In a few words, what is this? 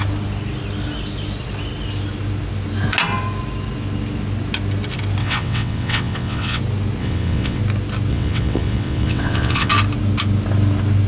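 hand tools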